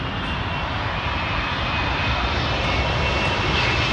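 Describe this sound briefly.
Airbus A380 passing low overhead on its landing approach, gear down.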